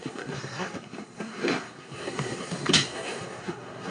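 Handling noise as a vehicle seat is lifted out of the cargo area: scattered knocks and clunks of its metal frame and plastic trim, with a sharp click about three seconds in.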